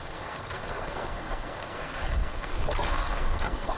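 Gusty wind rumbling on the microphone, swelling about two seconds in, with a few short knocks or rattles around the three-second mark.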